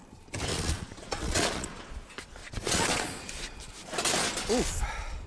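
Tubular steel chair frame clattering and scraping against a load of scrap metal as it is pushed up onto a truck bed, in several noisy bursts of rattling and banging.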